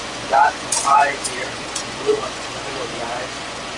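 Steady hiss of a Carlisle CC glassworking torch burning, with three light clinks from glass rods being handled about a second in, over quiet, indistinct voices.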